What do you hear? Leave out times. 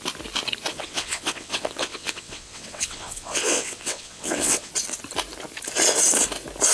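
Crunching and chewing of crispy fried tofu-skin skewers with greens, a dense run of small crackles.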